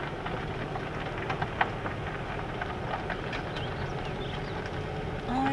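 Car rolling slowly over a dirt and gravel road, heard from inside the cabin: a steady low rumble with scattered small ticks of grit and pebbles under the tyres.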